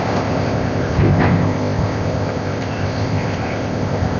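Steady rumble of a swinging pirate-ship fairground ride in motion, with a low thump about a second in and another at the end.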